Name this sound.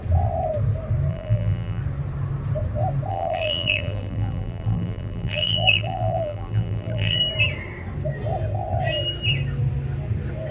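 dove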